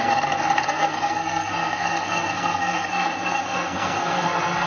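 Countertop electric blender motor starting suddenly and running at a steady speed, whirring as it blends melon chunks with milk into a smooth shake.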